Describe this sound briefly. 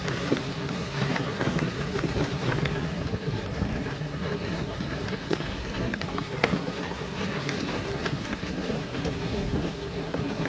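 Bicycle tyres rolling over a gravel path: a steady crunching hiss with fine crackles throughout.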